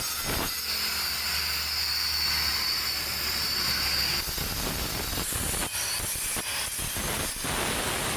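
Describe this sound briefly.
Handheld angle grinder working a stone elephant statue.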